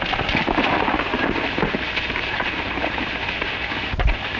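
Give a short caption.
Many horses galloping, a dense clatter of hooves, with a few sharp shots standing out from it at scattered moments.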